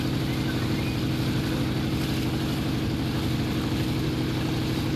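An engine running steadily at constant speed: a low, even drone with a fast low pulse.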